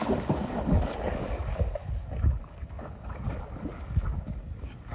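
A dog plunges into shallow marsh water with a loud splash and swims out, water sloshing around it as it goes.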